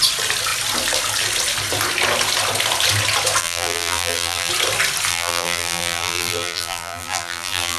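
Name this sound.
water tap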